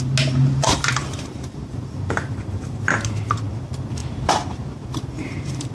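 Thin aluminium soda-can wall crinkling and cracking as it is squeezed and stretched by hand, with a few separate sharp clicks.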